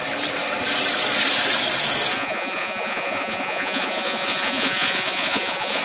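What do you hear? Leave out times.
Kitchen tap running water into the sink and down the drain line, flushing the grease-clogged drain as it is snaked out.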